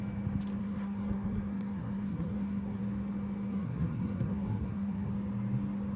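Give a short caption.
A steady, unbroken electrical or mechanical hum with one strong low tone and a fainter higher whine, and a few faint clicks scattered through it.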